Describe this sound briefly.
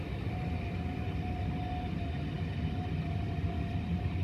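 Blue-and-grey locomotive-hauled passenger coaches rolling past, their wheels running on the rails with a low rumble and a steady whine through most of the passing.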